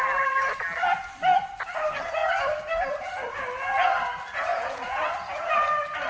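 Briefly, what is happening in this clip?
A pack of beagles baying together, many overlapping drawn-out and choppy calls: hounds giving voice on a rabbit's scent track.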